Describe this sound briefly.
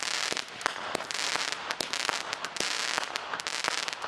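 Aerial fireworks bursting overhead in a dense, rapid crackling and popping.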